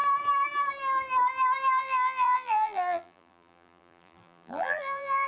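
A cat yowling: one long drawn-out call of about three and a half seconds that drops in pitch as it ends, then a second long yowl starting about four and a half seconds in.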